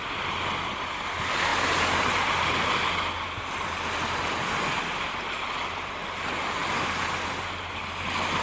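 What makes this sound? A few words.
ocean waves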